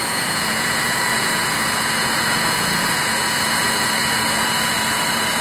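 A steady engine drone with a constant high whine over it, unchanging throughout.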